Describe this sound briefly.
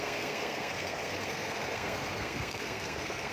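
Heavy rain falling steadily on leafy plants and a thatched roof, a dense, even hiss.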